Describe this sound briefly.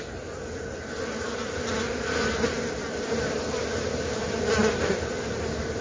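Flies buzzing close by, a steady wavering drone, broken a few times by short faint taps or thumps.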